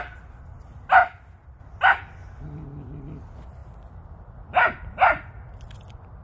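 Rough collie barking: five short, sharp barks, three about a second apart, then two in quick succession near the end.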